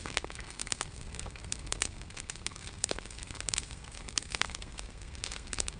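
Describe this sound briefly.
Irregular crackling and snapping at the edge of an advancing pahoehoe lava flow from Kilauea, where it creeps into dry brush.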